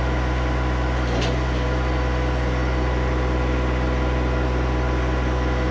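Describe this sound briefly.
John Deere 1025R compact tractor's three-cylinder diesel engine idling steadily.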